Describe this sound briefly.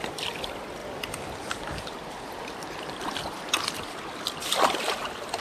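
Creek water flowing steadily around the legs, with splashing as hands work a freshly caught silver salmon in the water to bleed it.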